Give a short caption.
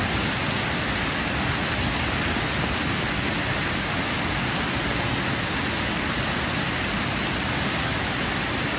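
Heavy rain falling steadily, a dense even hiss.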